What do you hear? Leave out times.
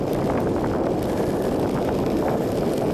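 Steady loud rush of wind buffeting the camera's microphone as a bicycle coasts fast downhill on a paved road.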